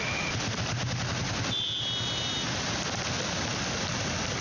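Floodwater released through the Panshet dam gates rushing down the river channel: a dense, steady rush of turbulent white water, with a patch of rapid crackling about a second in.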